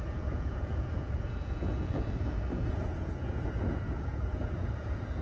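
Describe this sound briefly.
E231-series electric train running at speed: a steady rumble of wheels on rail.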